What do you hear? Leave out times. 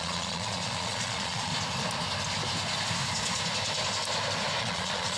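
New Holland T7.210's six-cylinder diesel running steadily under load as it pulls a Massey Ferguson 186 square baler baling straw, with the baler's mechanism clattering along.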